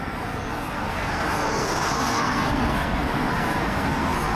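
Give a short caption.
City street traffic heard from a moving bicycle, with a steady low wind rumble on the microphone.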